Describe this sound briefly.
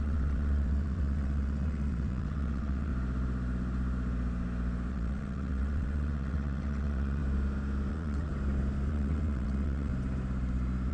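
Open-sided safari vehicle's engine running steadily as it drives along a track through tall grass, with a low rumble beneath.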